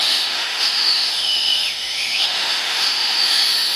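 Angle grinder with an abrasive disc cutting into an old racing slick, throwing sparks off the steel inside the tyre. It is a steady high whine whose pitch dips about one and a half seconds in as the disc bogs under load, then picks back up.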